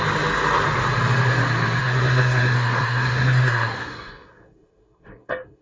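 Countertop jug blender running steadily at speed, puréeing a thick chicken-and-vegetable soup. The motor cuts off about three and a half seconds in and spins down.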